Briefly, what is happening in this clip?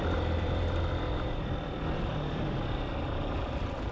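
Vehicle engine running continuously, its pitch rising and falling repeatedly as it speeds up and slows down.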